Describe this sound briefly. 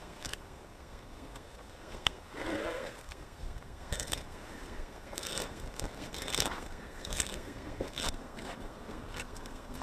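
Hand auger bit, turned by hand, boring down into a freshly cut wooden post: a run of irregular short cutting strokes as the bit bites into the wood.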